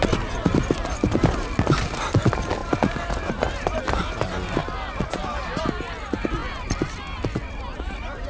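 A horse's hoofbeats clattering as it sets off and goes away, loud and rapid at first and fading over the next several seconds, with a murmur of voices underneath.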